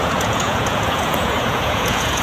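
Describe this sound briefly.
Steady din of road traffic on a nearby city road, cars passing continuously.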